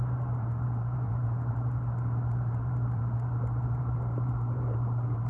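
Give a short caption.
A steady low mechanical drone.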